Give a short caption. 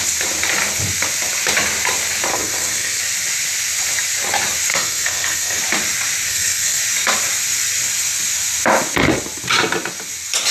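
Food sizzling as it fries in oil in a pan, stirred with a spatula that scrapes and clicks against the pan. It is being fried until the oil separates.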